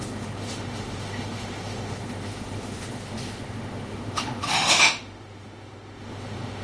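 Kitchen handling sounds over a steady low hum: a few faint clinks, then one loud, brief clatter about four and a half seconds in.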